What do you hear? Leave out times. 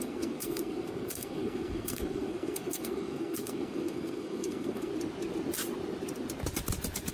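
TIG welding arc giving a steady buzz with a few clicks.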